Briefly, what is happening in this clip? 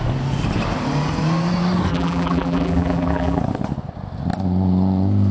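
Rally car at speed on a gravel forest stage, its engine getting louder as it approaches. The engine note climbs through the gears.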